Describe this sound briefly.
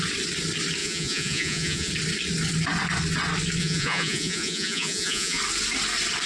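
Chopped onion sizzling in hot oil and ghee in a kadai, a steady hiss.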